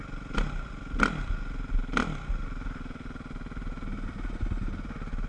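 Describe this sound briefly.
Dirt bike engine running under way, heard from a helmet-mounted camera, its revs swelling and easing.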